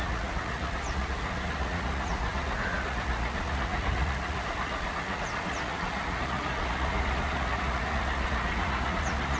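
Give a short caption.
Diesel locomotive hauling a freight train, its engine running with a steady low drone that grows gradually louder as the train approaches.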